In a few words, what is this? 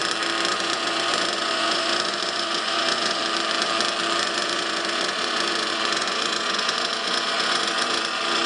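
nitro engine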